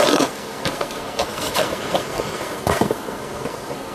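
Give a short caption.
Cardboard Milk-Bone biscuit box being handled and its flaps pulled open.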